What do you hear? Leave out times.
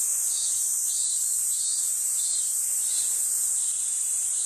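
A chorus of insects giving a steady, high-pitched continuous drone.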